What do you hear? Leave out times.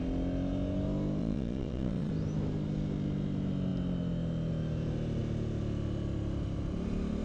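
Motorcycle engine running while the bike is ridden through bends, its pitch rising and falling as the rider accelerates and eases off.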